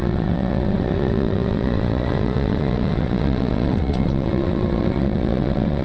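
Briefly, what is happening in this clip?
Ford GT's supercharged 5.4-litre V8 at full throttle on a standing-mile top-speed run.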